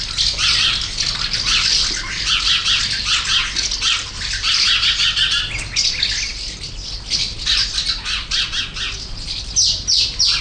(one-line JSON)
{"title": "Odervorland Groß Neuendorf-Lebus, Deutschland - colony of housemartins", "date": "2015-05-31 19:10:00", "description": "Groß-Neuendorf, river Oder, former harbour building, a colony of housemartins (in german: Mehlschwalben)\n(Sony PCM D50, DPA4060)", "latitude": "52.70", "longitude": "14.41", "altitude": "9", "timezone": "Europe/Berlin"}